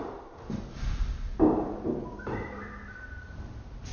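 A sharp click, then a thud about one and a half seconds in, followed by a short squeaky creak: someone moving through an empty room with bare wood floors.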